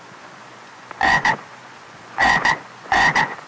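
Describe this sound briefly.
Frog croaking.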